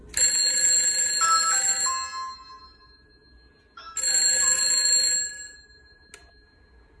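An antique GPO Bell 1a telephone repeater bell ringing twice, each ring about a second and a half long and two seconds apart. It is set off by a press of a Ring doorbell button, relayed over WiFi to a Sonoff SV module that switches a BT Ringing Generator 2A.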